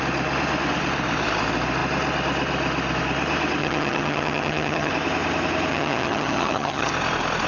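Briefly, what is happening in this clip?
1997 Ford F-350's 7.3-litre PowerStroke V8 turbodiesel running under light throttle in drive with four-wheel-drive high engaged.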